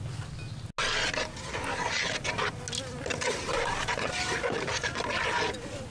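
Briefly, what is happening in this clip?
A metal spoon stirring and scraping through a thin peanut sauce in a metal pot, with quick clinks of spoon against pot.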